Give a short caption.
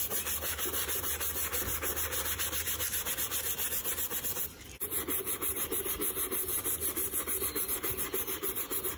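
Horsehair brush scrubbing rapidly back and forth over a leather bag.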